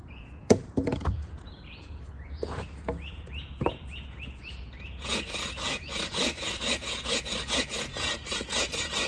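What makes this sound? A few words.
bow saw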